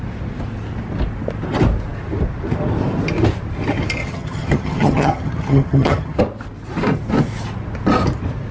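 Dodge Neon SRT-4 bucket seat being manoeuvred into a car through the door opening: a string of irregular knocks, bumps and scraping as it rubs and knocks against the door sill, floor and trim.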